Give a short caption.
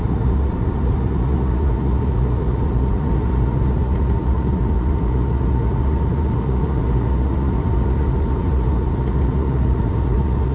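Steady cabin noise of an Airbus A220-300 in flight: a deep rush of air and engine noise with a thin, steady whine from its Pratt & Whitney PW1500G turbofans.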